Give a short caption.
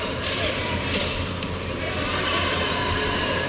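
Voices and hall noise in a large arena.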